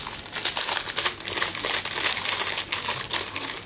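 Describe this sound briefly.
A sweet wrapper being slowly unwrapped by hand, crinkling and crackling continuously with small irregular snaps.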